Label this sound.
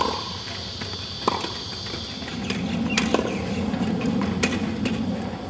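insects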